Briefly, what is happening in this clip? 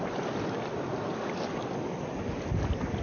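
River water running over rocks in a steady rush, with wind buffeting the microphone.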